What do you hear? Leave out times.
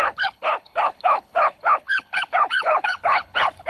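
Beagles giving tongue on a rabbit's scent.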